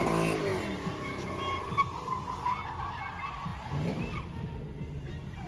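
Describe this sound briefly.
A car drifting in circles with its rear tyres spinning: the tyres squeal over a hard-running engine.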